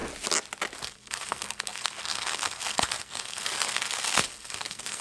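A silver plastic poly mailer bag crinkling and rustling as it is handled, with many sharp crackles.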